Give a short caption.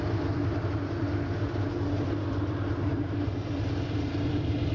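Iron ore freight train running past.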